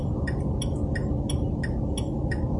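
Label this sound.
turn signal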